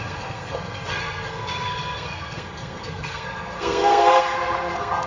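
Steam locomotive whistle blowing one chime-like blast about four seconds in, rising in pitch as it opens and lasting under two seconds, over the steady rumble of the train.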